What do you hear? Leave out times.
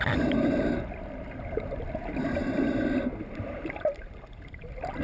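Muffled underwater noise from a snorkeler swimming with the camera held underwater.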